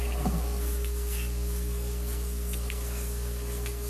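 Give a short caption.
Pencil sketching on drawing paper: faint, scattered scratching strokes over a steady low electrical hum that slowly fades.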